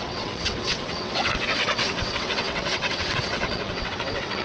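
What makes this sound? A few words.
dog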